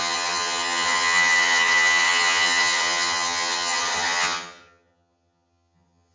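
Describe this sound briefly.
A Badlands 1,500 lb 120-volt electric winch running under load, reeling in its cable to hoist a heavy mower, with a steady high whine over the motor noise.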